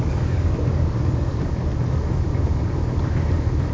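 A boat's motor idling with a steady low rumble.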